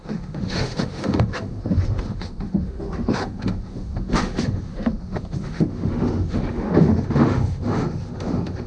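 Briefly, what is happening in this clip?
Wooden oars rowing a small open boat: repeated strokes, with the oars splashing and pulling through the water and knocking in their rowlocks.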